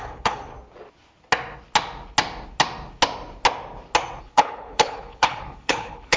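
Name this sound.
hammer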